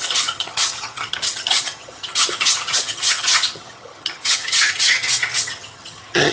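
A hand-pumped fine-mist hair gloss spray bottle being spritzed repeatedly, short hissing sprays in quick runs of a few at a time. A short loud thump comes near the end.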